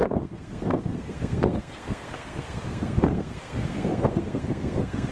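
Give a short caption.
Wind blowing on the camera's microphone, coming in irregular gusts of low rushing noise.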